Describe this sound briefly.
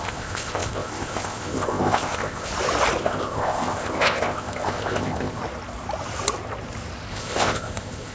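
River water sloshing and splashing in irregular surges, as of legs wading through a shallow river, with a few small knocks.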